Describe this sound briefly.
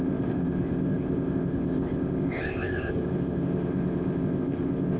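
Steady cabin noise of an Airbus A320-214's CFM56-5B turbofan engines at climb power, heard from a window seat over the wing, a dense low rumble with hiss.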